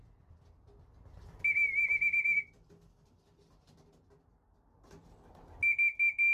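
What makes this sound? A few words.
whistle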